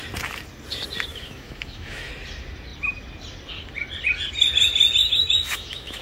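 Small birds chirping: a short note about three seconds in, then a quick run of high chirps, over a steady low rumble.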